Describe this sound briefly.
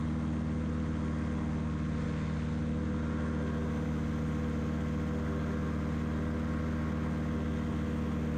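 Hirth F-23 two-stroke flat-twin engine of a Quicksilver MX Sport ultralight running steadily in flight, its drone holding one constant pitch and level throughout.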